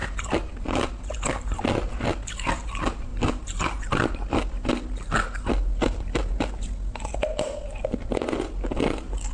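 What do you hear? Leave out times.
Close-miked crunching and chewing of hard ice coated in matcha powder.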